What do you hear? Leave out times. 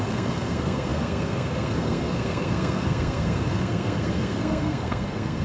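Nissan Armada's 5.6-litre V8 idling steadily.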